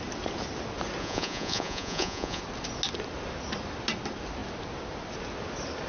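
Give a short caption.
Scattered light metallic clicks and ticks of a speed brace and socket being cranked to undo bolts.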